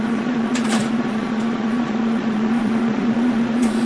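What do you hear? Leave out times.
Lincoln TIG200 Square Wave TIG welder running an arc, a steady buzz and hiss with a constant hum underneath.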